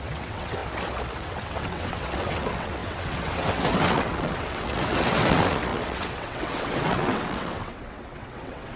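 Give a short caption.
Ocean surf: waves breaking and washing up a beach, a continuous rushing noise that swells and ebbs.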